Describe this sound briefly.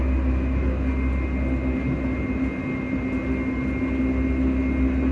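Alstom electric multiple unit's traction motor cooling fans running at speed: a steady hum that creeps slightly higher in pitch, with a fainter high whine above it, over the low rumble of the wheels on the track.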